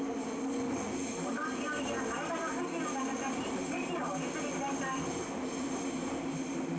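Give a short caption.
Nagoya Municipal Subway Tsurumai Line 3000-series train running through a tunnel, heard from inside the car: steady running noise with a motor hum.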